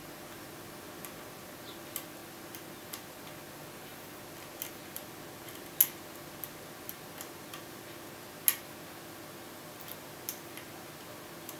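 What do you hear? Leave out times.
Small, sharp metallic clicks at irregular intervals as a pick works the pins inside a Kaba Gege pExtra pin-tumbler cylinder.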